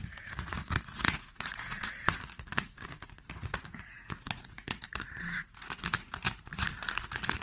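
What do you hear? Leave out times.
Newspaper rustling and crinkling under a hand pressing and rubbing on it, with many small irregular crackles throughout.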